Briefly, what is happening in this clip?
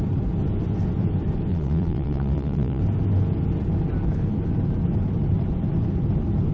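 Steady low roar of a Boeing 777's GE90 jet engines and the airflow over the airframe, heard inside the passenger cabin on final approach with the flaps extended. It is an even, unchanging drone with a few faint steady tones above the rumble.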